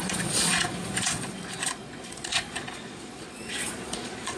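A few sharp clicks and taps of hard plastic, the loudest about a second in and again about two and a half seconds in, as a black plastic clamp mount is handled and adjusted. A faint low hum sits under the first two seconds.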